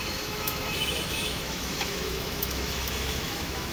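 Steady street traffic rumble, with a short vehicle horn toot right at the start and a fainter tonal call about a second in.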